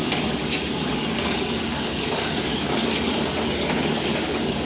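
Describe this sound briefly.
Wire straightening and cutting machine running, rattling steadily with a hum as steel wire is drawn through its straightening rollers.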